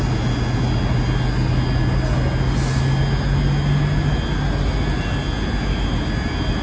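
ScotRail Class 385 electric train standing at the platform, giving a steady low hum that fades out about five seconds in, over a steady haze of station noise.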